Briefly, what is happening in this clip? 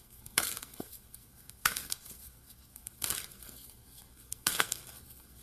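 A tarot deck being shuffled by hand.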